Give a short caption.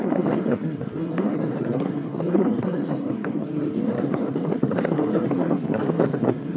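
Wind buffeting a phone's microphone while cycling along a road.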